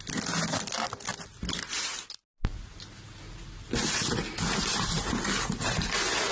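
A blade slitting packing tape on a cardboard parcel, with scattered scratches and clicks. After a brief dropout about two seconds in, cardboard rustles and scrapes as the carton flaps are opened and the boxed tripod is handled.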